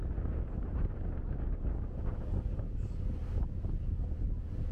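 Wind buffeting the microphone aboard a moving harbour shuttle boat, over a steady low rumble from the boat and the water. A faint steady hum joins about halfway through.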